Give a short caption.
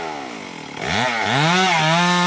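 Two-stroke chainsaw ripping a suren log lengthwise into beams at full throttle.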